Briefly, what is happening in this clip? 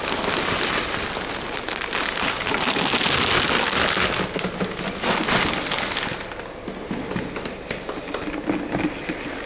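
Brown paper bag being handled: crinkling and rustling paper with small crackles.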